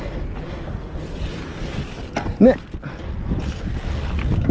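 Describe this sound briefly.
Mountain bike rolling over stone paving slabs: a steady rumble and hiss from the knobby tyres and the rattling frame.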